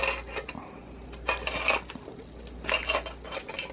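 Small metal mini tin handled in the hands: light metallic clicks and knocks, with three short scraping bursts.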